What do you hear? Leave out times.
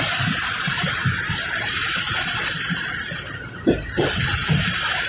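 Passenger train running, heard through an open carriage window: a steady rushing hiss of air and wheels with irregular low clacks from the track. The rush dips briefly a few times.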